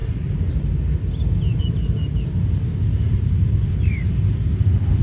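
Steady low outdoor rumble, with a short run of faint high chirps a little over half a second in and one more falling chirp about three and a half seconds in.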